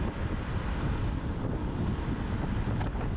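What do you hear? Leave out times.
Steady wind rushing and buffeting on the microphone of a Honda XRM 125 motorcycle riding at speed, with engine and road noise underneath.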